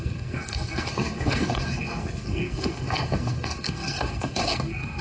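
Handling sounds: a cardboard trading-card box being taken out of a storage box, a scatter of sharp taps, knocks and rustles, the loudest about one and a half seconds in, over a low room hum.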